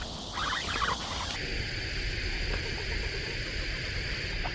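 Steady high-pitched chorus of evening insects, with a few faint clicks; the background tone changes abruptly about one and a half seconds in.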